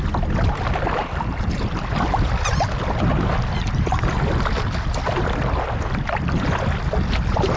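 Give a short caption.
Water splashing from kayak paddle strokes, over a steady low wind rumble on the microphone.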